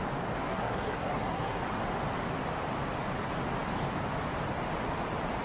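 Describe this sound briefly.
Steady rushing of flowing creek water, an even hiss that holds level without swells or breaks.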